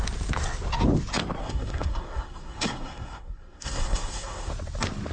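Rustling of tall dry grass as a bird dog pushes through it, with wind buffeting the microphone and three sharp snaps, the loudest about two and a half seconds in. The sound drops out briefly just past halfway.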